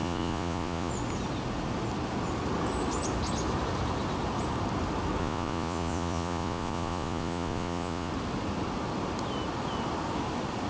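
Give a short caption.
Small songbirds giving short, high chirps, a few at a time and scattered, over a steady outdoor background hiss.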